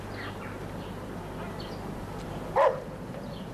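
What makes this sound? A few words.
dog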